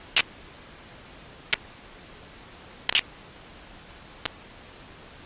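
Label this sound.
clicks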